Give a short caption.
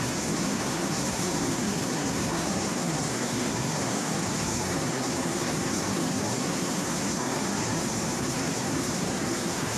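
Steady rushing water, an even roar with no breaks or changes.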